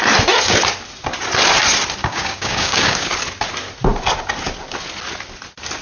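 Clear plastic shrink-wrap crinkling and tearing as it is pulled off a cardboard box, in irregular crackling bursts with a sharp snap about three and a half seconds in.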